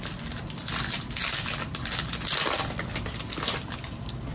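Wrapper of a Panini Mosaic Fast Break basketball card pack being torn open and crinkled by hand, with the loudest crackles about one and a half and nearly two and a half seconds in, quieting near the end.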